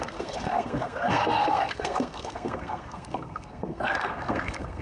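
Sea water splashing and sloshing around a camera held at the surface by a swimmer, with a louder splash about a second in and a few sharp taps of water on the microphone.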